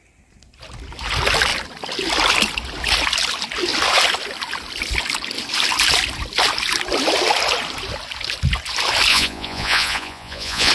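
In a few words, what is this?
waves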